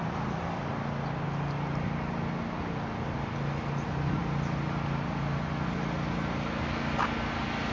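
Steady low hum of a distant motor or machine under outdoor background noise, with one sharp click about six and a half seconds in.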